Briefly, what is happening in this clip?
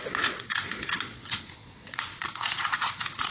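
Combination dials of a Brinks discus padlock clicking rapidly as they are thumbed round one notch at a time to set a new combination, a quick irregular run of small metal clicks.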